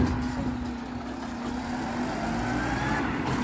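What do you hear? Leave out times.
Garbage truck engine running steadily, with occasional sharp clanks and knocks.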